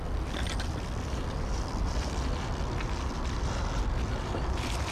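Wind buffeting the camera microphone as it moves along a dirt trail: a steady low rumble with scattered short clicks over it.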